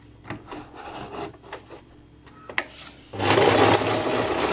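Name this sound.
sewing machine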